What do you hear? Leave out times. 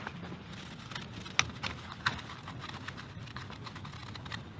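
Tissue and paper towel rustling and rubbing as the Philco T-66 pocket radio's case is wiped clean, with scattered light clicks and taps of the case and a plastic pick against the mat.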